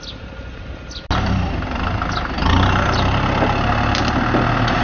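Kubota tractor diesel engines running close by, a steady low rumble that cuts in abruptly about a second in and grows louder about halfway through.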